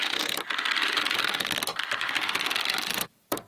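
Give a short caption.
Small magnetic balls clicking and snapping together as blocks of them are pressed onto a layered build, with many sharp clicks and a few stretches of dense rattling as the balls grind and roll against one another.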